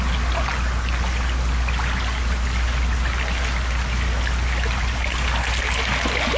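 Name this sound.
ocean waves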